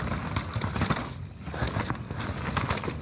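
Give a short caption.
A Nukeproof Mega full-suspension mountain bike riding down a rough, wet trail: dense, irregular clattering and clicking from the tyres, chain and frame over a steady low rumble.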